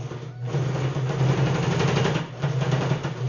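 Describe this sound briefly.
Electric household sewing machine stitching through layered fabric at a steady speed.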